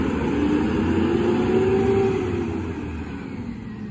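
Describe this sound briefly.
Front-loader garbage truck's diesel engine running.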